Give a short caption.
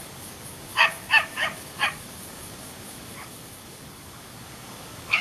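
Coyotes calling.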